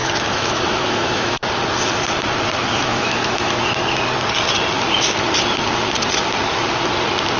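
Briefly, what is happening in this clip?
Light rain: scattered, irregular taps of raindrops on an open umbrella's fabric canopy over a steady outdoor hiss.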